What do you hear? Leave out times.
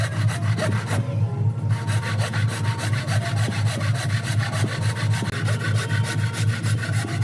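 Hand-pulled wooden frame saw cutting into a dry tree stump. The blade rasps steadily back and forth in an even stroke rhythm.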